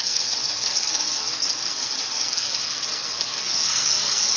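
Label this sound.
clay mixer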